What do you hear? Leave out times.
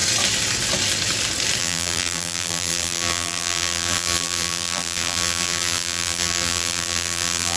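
Chicken strips sizzling in hot oil in a pan, a continuous frying hiss with a few light clicks.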